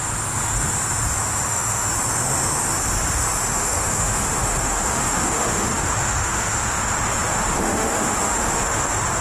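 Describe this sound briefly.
A steady, high-pitched insect chorus over a soft, even background hiss.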